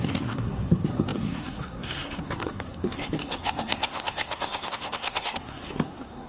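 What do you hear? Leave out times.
A utensil scraping, rubbing and knocking against a plastic tub as a thick batter is stirred by hand, with rustles and sharp clicks.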